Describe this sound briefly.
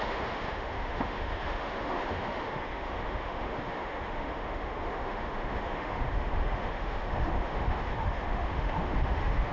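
Steady rush of river water flowing around a boat on a fast stretch of river.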